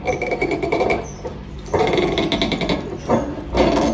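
Waiter's corkscrew being twisted into a wine bottle's cork, the cork and metal squeaking and creaking in three drawn-out spells of about a second each.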